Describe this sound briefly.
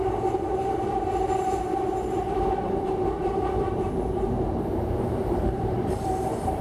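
Tren Urbano Siemens-built metro car running at steady speed, heard from inside the car: a steady hum in two held tones over continuous low wheel and track noise.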